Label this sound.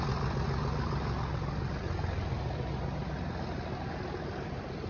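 diesel locomotive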